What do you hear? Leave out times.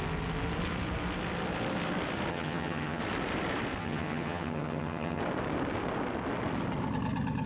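Drag race car engines at high revs.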